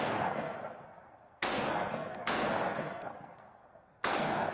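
AR-15 rifle firing 5.56/.223 rounds semi-automatically: four single shots at uneven intervals, each followed by a long fading echo.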